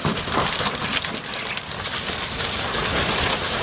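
Heavy tow truck sliding off a snow-covered road edge and down the slope: steady rumbling and scraping with many small clattering knocks.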